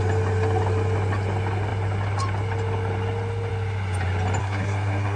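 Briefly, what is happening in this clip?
Komatsu mini bulldozer's diesel engine running steadily under work.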